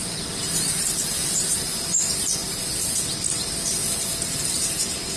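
Outdoor ambience of birds chirping in short high calls, the loudest about one and a half seconds in, over a steady high insect drone and a faint low rumble.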